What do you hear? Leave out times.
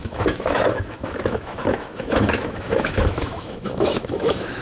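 Irregular rustling and crinkling of a clear plastic bag wrapped around a carry case, with a cardboard box being handled and set down.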